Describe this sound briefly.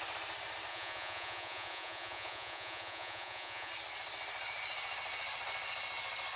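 A sawmill's vertical band saw running steadily while timber is fed through its blade and ripped into planks. The sound is loud and even throughout.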